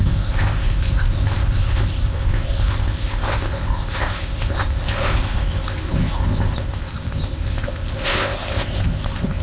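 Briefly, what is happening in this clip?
Wind buffeting the microphone in a steady low rumble, with a few brief swishes from wading through flooded grass and shallow water.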